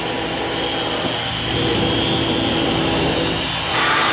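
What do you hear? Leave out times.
Vertical panel saw's circular blade cutting a 3 mm solid aluminium sheet: a steady, loud, hissing sawing noise.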